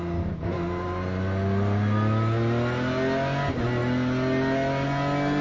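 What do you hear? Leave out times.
Race car engine heard from inside the cockpit, accelerating hard through the gears: the pitch climbs and drops back at each upshift.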